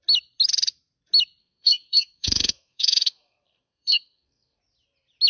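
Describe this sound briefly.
Javan tesia calling to rivals.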